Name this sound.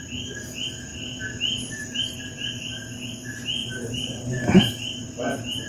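cricket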